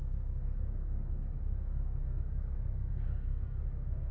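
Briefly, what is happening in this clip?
Walk-in cooler's R-404A refrigeration compressor running just after start-up, with a steady low hum.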